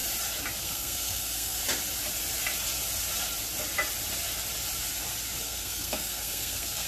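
Onions sizzling in a frying pan as they are stirred, cooked to almost translucent, with a few light taps and scrapes of the stirring utensil against the pan.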